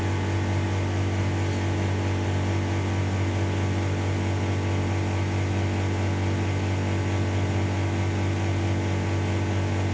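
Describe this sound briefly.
Steady electric hum from an electric fan's motor running: an even low drone with fainter steady tones above it, unchanging throughout.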